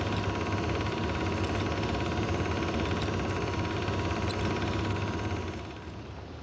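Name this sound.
duck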